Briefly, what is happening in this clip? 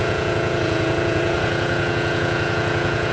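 Small engine running steadily under load, powering a Jussi 400 ATV crane as it lifts and swings. Its steady tones dip and shift a little from time to time.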